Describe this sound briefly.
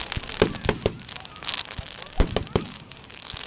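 Fireworks display: aerial shells bursting in an irregular series of sharp bangs, about fifteen in all.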